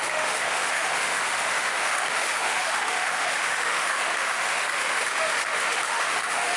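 Large ballpark crowd applauding steadily, a dense patter of many hands with scattered voices in it.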